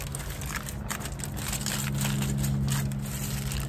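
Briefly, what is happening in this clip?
Aluminium foil crinkling and crumpling as it is folded and pressed into a food packet, with many small crackles.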